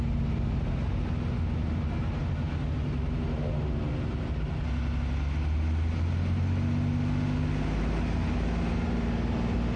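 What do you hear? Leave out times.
City bus engine running while the bus drives, heard from inside the bus, with a steady low rumble and an engine note that rises and falls several times as the bus speeds up and eases off.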